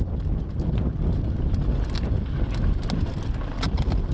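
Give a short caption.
Mountain bike ridden down a rough dirt trail: a steady low rumble of tyres on dirt, with frequent sharp rattles and clicks from the bike over bumps.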